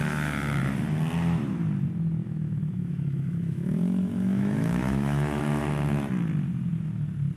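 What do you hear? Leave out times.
Tuned Yamaha Mio scooter with a bored-up 150cc single-cylinder engine, revved up and let off again and again as it accelerates and brakes through tight cone corners.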